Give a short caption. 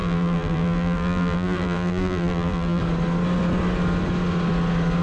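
Snowmobile engine running steadily at trail speed, around 4,000 to 5,000 rpm, its pitch wavering with small throttle changes.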